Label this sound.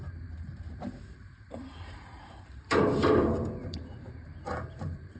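knock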